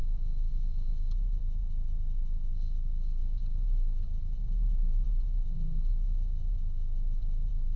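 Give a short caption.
Jeep Cherokee KJ engine idling steadily while the vehicle stands still, a low, even rumble heard from inside the cabin.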